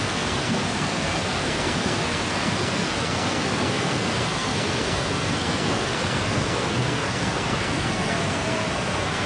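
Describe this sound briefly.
Heavy rain falling as a steady, even rush, with water pouring off the roof edges onto a flooded walkway.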